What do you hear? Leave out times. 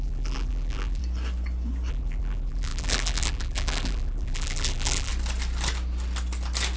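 Crunching and chewing of a Ruffles potato chip close to the microphone, in bouts.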